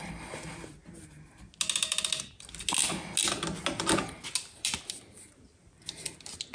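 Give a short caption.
Ratcheting crimp tool clicking as it is squeezed to crimp a fitting onto blue compressed-air tubing.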